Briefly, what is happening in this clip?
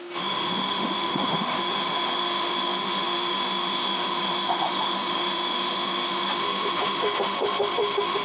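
A workshop machine motor hums steadily.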